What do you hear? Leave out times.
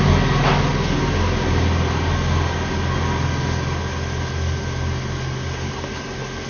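A steady low mechanical hum.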